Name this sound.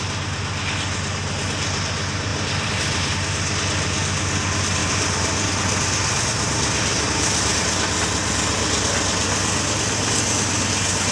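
freight train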